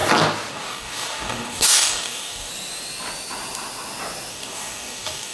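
A single sharp snap of a high-voltage spark from the lifter's monitor-derived supply, preceded by two shorter, softer noises. After the snap a faint high-pitched whine rises slowly.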